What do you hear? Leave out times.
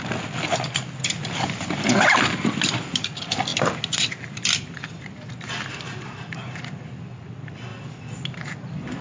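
Utility knife scraping and cutting at electrical cable insulation, with scattered clicks and taps from handling the wires.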